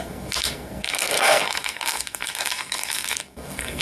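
Plastic piping bag crinkling and rustling as it is handled and filled with batter from a silicone spatula. Two short rustles come first, then a longer, denser crackling stretch that cuts off suddenly near the end.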